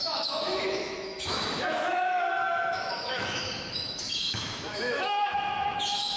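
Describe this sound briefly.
Basketball dribbling and bouncing on a hardwood gym floor, with players' voices calling out, echoing in a large gym hall.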